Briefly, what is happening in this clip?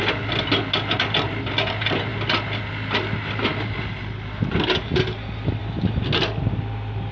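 Hyundai 85A excavator's diesel engine running steadily.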